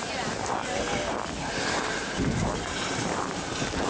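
Outdoor street ambience with faint voices of people nearby and a steady background hiss; a short low rumble of wind on the microphone comes about halfway through.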